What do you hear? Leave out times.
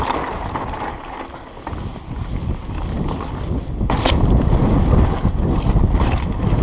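Mountain bike descending a dry dirt trail at speed.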